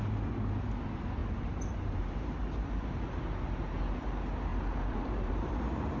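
Scania OmniLink single-deck bus idling at a stop: a steady low engine rumble under general road-traffic noise.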